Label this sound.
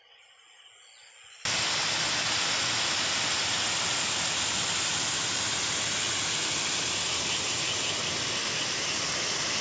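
rushing water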